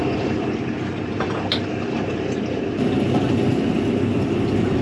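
Steady wind and water noise on a boat drifting at sea, with a single light click about one and a half seconds in.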